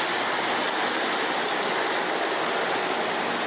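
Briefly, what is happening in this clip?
Lionel O gauge toy train running on three-rail track.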